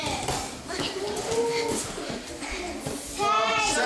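Indistinct voices, children's among them, calling out during children's judo grappling, with a loud high-pitched call near the end.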